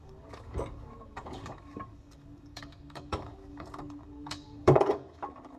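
Hand tools and metal parts clicking and clinking at irregular intervals as a socket ratchet and loose parts are handled, with a heavier knock about four and a half seconds in. A faint steady hum runs underneath.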